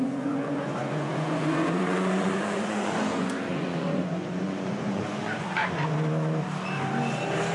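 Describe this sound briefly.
A sports car's engine heard from trackside as it laps a tight circuit, revving up through the gears and dropping back over and over, with tyres squealing in the corners.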